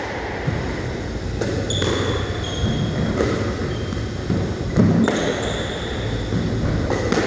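Squash ball struck by rackets and hitting the walls of a squash court: sharp, echoing smacks every second or two, about six in all. Brief high squeaks of trainers on the wooden court floor follow several of the hits.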